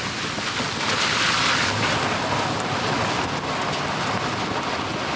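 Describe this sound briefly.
Pickup truck driving on a wet, snowy gravel road: a low rumble of engine and road in the cab.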